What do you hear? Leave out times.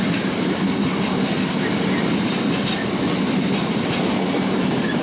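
A long string of freight tank wagons rolling past at steady speed. The wheels keep up an even rumble on the rails, with frequent short clicks throughout.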